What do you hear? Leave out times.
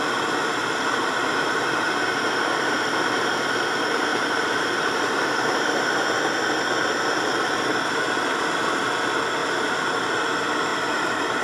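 Handheld gas torch flame hissing steadily as it heats an aluminum exhaust stinger for brazing with aluminum rods.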